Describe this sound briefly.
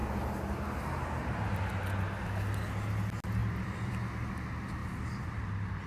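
Steady low hum of outdoor traffic noise, with a constant low drone.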